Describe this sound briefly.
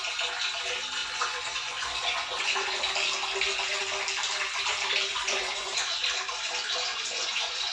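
Water running and splashing in a basin.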